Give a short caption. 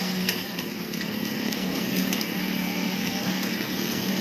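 Model freight train rolling past.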